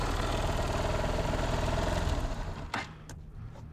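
Single-cylinder engine of a Honda XR125-replica supermoto idling steadily, then dying away about two and a half seconds in, with a sharp click as it goes quiet.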